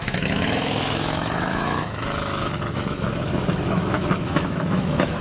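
Yamaha Midnight Star 1300 V-twin through a Big Gun aftermarket exhaust, accelerating away. The revs rise, drop at a gear change about one and a half seconds in, and then pull on again.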